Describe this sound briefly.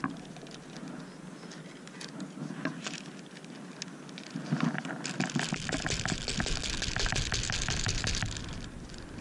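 Scattered clicks and knocks of a spinning rod and reel being handled.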